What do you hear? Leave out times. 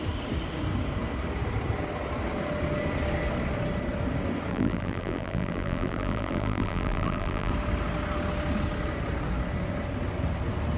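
Steady roadside traffic noise, with a double-decker bus's engine running close by at the kerb.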